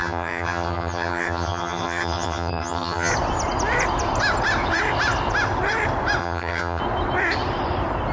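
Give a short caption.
Mallard hen quacking.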